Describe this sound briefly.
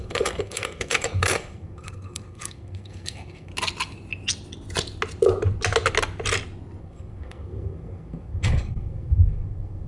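Household handling sounds: cutlery clattering and rattling in a drawer.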